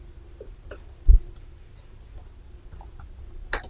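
Computer keyboard keys clicking as text is typed, a few scattered keystrokes, with a dull low thump a little over a second in and a sharper click near the end.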